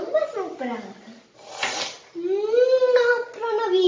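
A child speaking in a high voice, with a short breathy rush of sound about two seconds in.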